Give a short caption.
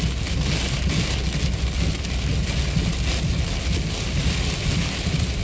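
Heavy rain pelting a car's windshield and roof, heard from inside the moving car as a dense, steady hiss of drops over low road rumble.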